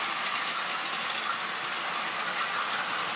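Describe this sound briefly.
Model railway train running on the track: a steady whirring hiss of the small electric motor and wheels on the rails, with a few scattered clicks.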